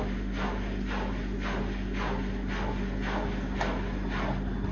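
Washing machine running a wash cycle: the drum tumbles its load of Pop It fidget toys with a swish about twice a second over a steady motor hum. There is one sharper knock about three and a half seconds in.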